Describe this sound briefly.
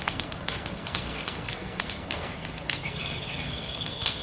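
Small open campfire of sticks crackling, with frequent sharp pops and snaps over the steady rush of the flames.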